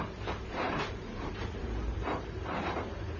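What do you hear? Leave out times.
Metal tubing being handled and shifted, a string of scrapes and knocks.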